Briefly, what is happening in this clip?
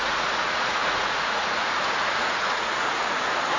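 Heavy rain pouring down onto the street and trees, a loud, steady hiss.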